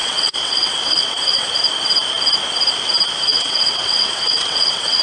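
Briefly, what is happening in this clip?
Night insect chorus of crickets: one trills on a steady high tone while another chirps in a fast, even pulse above it.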